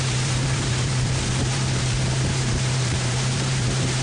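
150 hp Mercury Verado outboard running steadily at speed with a constant low drone, over the rush of the wake and wind on the microphone.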